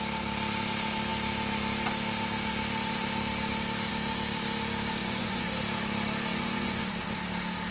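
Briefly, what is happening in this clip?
An engine runs steadily at idle with an even drone.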